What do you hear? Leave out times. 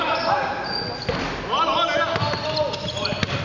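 Basketball game in a sports hall: the ball bouncing and hitting the hardwood floor again and again among players' shouts and calls, which echo in the large room.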